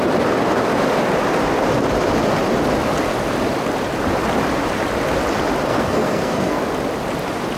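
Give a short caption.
Wind blowing on the microphone over breaking surf in stormy weather.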